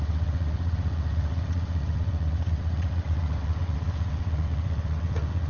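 All-terrain vehicle engine idling steadily, with an even low pulse.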